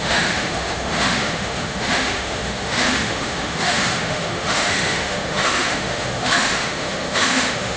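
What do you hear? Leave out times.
Wire mesh welding machine cycling.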